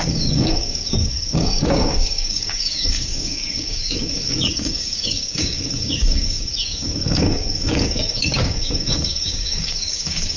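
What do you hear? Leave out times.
Steady high-pitched insect drone of two constant tones.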